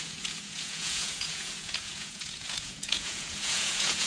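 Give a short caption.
A lemongrass clump being torn apart and hacked at the base with a machete: dry stalks and leaves rustling and crackling as the tillers and roots are pulled from the soil.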